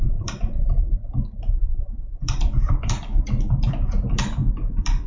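Typing on a computer keyboard: irregular keystroke clicks, coming more often in the second half.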